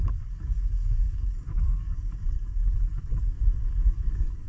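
Wind buffeting the microphone of a camera riding down the slope with a snowboard, over a steady low rumble of the board sliding and scraping on packed, groomed snow.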